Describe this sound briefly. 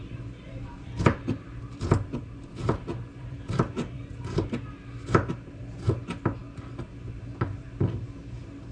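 Chef's knife slicing a green bell pepper on a plastic cutting board.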